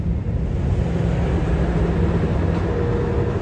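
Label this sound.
train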